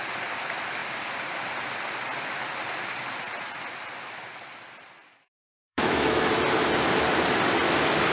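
Water rushing steadily down a small rocky cascade, fading out about four and a half seconds in. After a brief silence, a louder steady rushing noise cuts in abruptly.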